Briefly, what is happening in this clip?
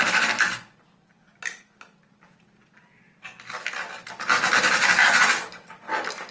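A hand-held hacksaw blade sawing through an old TV circuit board.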